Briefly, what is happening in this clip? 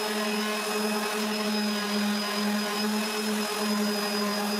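Electric polisher with an orange foam pad running at a steady pitch while buffing epoxy resin with polishing paste.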